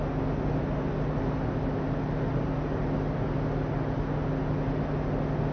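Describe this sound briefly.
Steady engine drone aboard a ship under way, a low, even hum over a wash of wind and water noise.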